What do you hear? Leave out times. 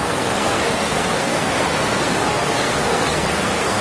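Water pouring over a low weir and churning in the whitewater below: a steady rushing.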